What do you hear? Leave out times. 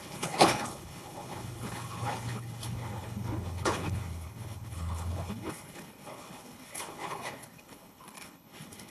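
Goat doe giving a few short calls while she tends her newborn kid in the straw, just after kidding.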